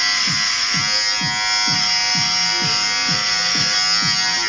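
Electric hair clippers buzzing steadily as they are run over a head, cutting the hair down to stubble.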